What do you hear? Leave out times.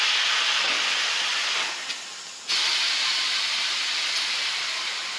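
Compressed air hissing in loud bursts from a tyre changer's pneumatic bead breaker as it presses the bead of an old military tyre off its rim.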